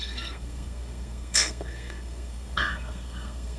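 A woman's hushed, breathy voice slowly drawing out three words, with long pauses between them. Under it runs a steady low hum.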